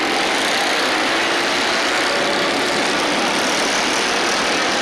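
Several flat-track racing motorcycles running hard around the oval inside an arena hall, their engines blending into one loud, steady drone.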